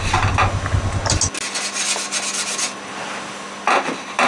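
Paintbrush rubbing and scratching against a painting canvas in short strokes, the two sharpest near the end.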